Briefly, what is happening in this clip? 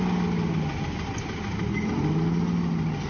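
Diesel engines of armoured military vehicles, including tracked personnel carriers, driving past, their pitch rising and falling again and again as they rev.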